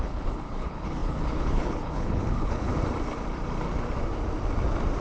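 Motorcycle riding along a road: steady engine and road noise with wind buffeting the microphone.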